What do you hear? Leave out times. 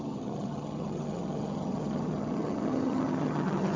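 Walk-behind lawn mower engine running steadily while mowing grass. It drops quieter as the mower moves away.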